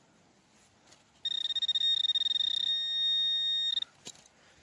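Garrett Pro-Pointer pinpointer giving a steady, slightly pulsing high-pitched tone for about two and a half seconds, starting about one and a half seconds in: it has found a metal target in the dug hole. A sharp click follows just after the tone stops.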